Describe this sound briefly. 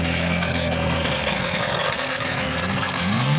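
Two-door Nissan Patrol's engine revving hard under load as it climbs a steep sand dune with its wheels spinning in the sand.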